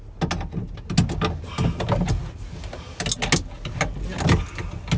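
Adjustable wrench tightening the nut on a boat steering cable's threaded through-hull fitting: a series of irregular sharp metal clicks and clinks as the wrench is set on the nut and turned.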